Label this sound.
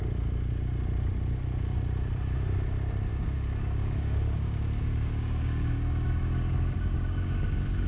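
motorcycle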